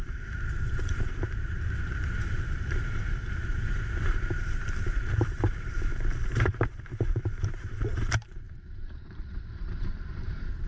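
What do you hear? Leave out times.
Wind buffeting an action camera's microphone and the rattle of a Graziella folding bicycle riding fast down a rough, wet dirt and grass trail.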